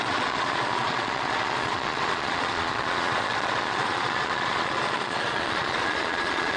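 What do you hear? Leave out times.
Heavy diesel tractor-trailer running as it is manoeuvred slowly, its engine a steady low hum.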